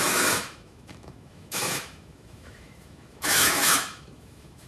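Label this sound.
aerosol spray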